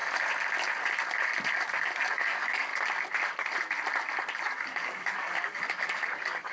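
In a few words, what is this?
applause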